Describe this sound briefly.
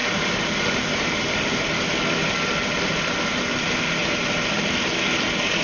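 Drill press motor running steadily while a diamond core drill bores a half-inch hole in a glass wine bottle held under water.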